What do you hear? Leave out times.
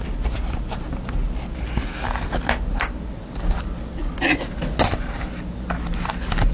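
Hands handling a leather-covered journal and a plastic binder clip: soft rustling and handling noise with a few sharp clicks and taps.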